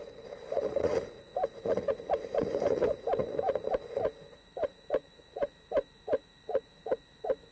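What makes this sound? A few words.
owl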